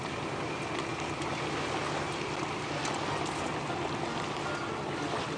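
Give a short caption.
Steady engine drone of a small car ferry and the vehicles boarding it over the ramp, with wind noise on the microphone and a couple of brief knocks.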